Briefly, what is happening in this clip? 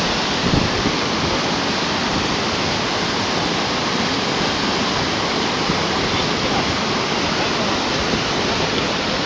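Steady rush of water running over rocks in a shallow stream.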